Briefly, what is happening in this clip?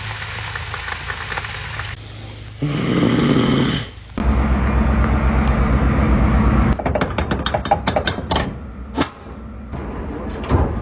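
Garden hose spraying water onto the overheated hydraulic hoses and fittings of a John Deere 5300 tractor, a steady hiss over a low hum, to cool the hydraulics down.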